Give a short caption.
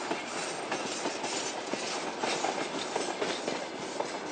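Freight train of open gondola wagons rolling past close by: a steady rumble of wheels on rails, with many sharp clicks as the wheels cross rail joints.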